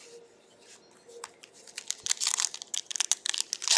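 Foil wrapper of a trading-card pack crinkling and tearing as it is ripped open by hand, a rapid run of crackles that starts about one and a half seconds in.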